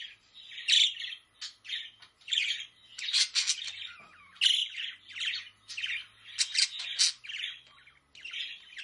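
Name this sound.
budgie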